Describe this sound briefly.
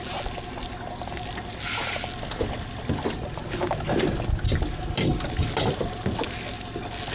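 Spinning reel being cranked to retrieve a lure, its gears whirring and clicking.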